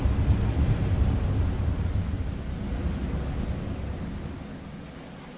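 Low rumble of a distant engine, fading away over about five seconds. A faint high steady tone with a short sweep about every two seconds runs under it.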